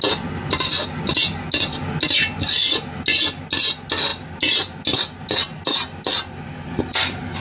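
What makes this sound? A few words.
wok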